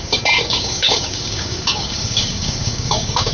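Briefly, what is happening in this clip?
Metal ladle clanging and scraping against a kadhai (wok) while vegetables are stir-fried for chowmein.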